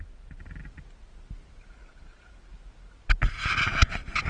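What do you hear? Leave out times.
Water splashing and sloshing at a kayak close to the microphone, with light knocks.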